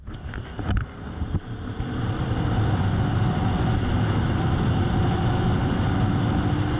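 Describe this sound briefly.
Motorcycle engine running while riding, heard from an onboard camera, with heavy wind rush; the engine note glides slowly up and down as the revs change.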